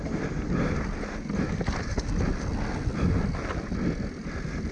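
Mountain bike ridden fast down a dirt singletrack: wind buffeting the microphone over the rush of knobby tyres on dirt, with the bike knocking and rattling over bumps.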